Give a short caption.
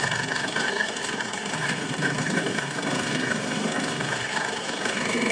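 Benchtop mini lathe spinning a titanium ring while the cutting tool takes its edge off.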